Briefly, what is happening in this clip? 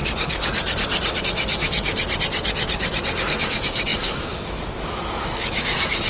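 Hand-drill friction fire: a wooden spindle twirled back and forth between the palms, grinding in the fireboard's socket with a fast, steady rasping rub.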